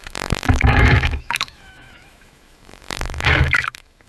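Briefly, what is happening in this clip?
Lake water sloshing and gurgling over a half-submerged camera.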